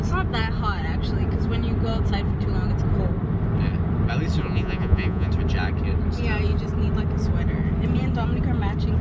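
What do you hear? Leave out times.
Steady low rumble of a car driving, heard from inside the cabin, with no change in pace.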